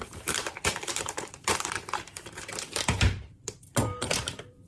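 Wrapper of a Marabou milk chocolate bar crinkling and rustling as it is opened by hand, in quick runs of sharp crackles. A couple of dull knocks come about three and four seconds in.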